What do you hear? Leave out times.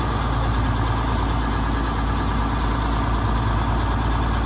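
65-ton Vulcan diesel switcher locomotive's engine running steadily with a deep, even rumble, heard up close from the locomotive's front platform as it moves along the track.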